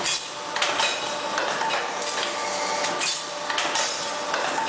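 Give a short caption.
Automatic wire-forming machine running, making metal fittings from wire.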